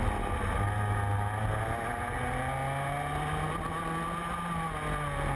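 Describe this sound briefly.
Onboard sound of a Rotax Mini Max kart's 125cc two-stroke engine at racing speed. Its pitch falls as it slows into each corner and climbs again on the exits, several times over, with a few short knocks along the way.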